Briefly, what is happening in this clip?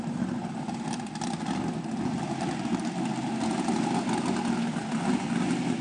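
Asphalt modified race car's engine running as it is driven around.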